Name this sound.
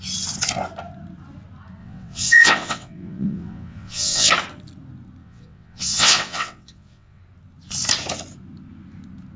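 paper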